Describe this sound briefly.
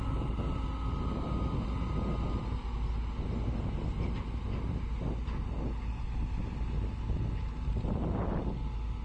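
Diesel farm tractor engines running steadily, working the hydraulics of tipping trolleys.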